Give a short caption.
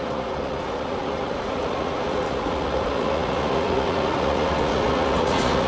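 Workshop overhead crane carrying a bare 400 kg train axle.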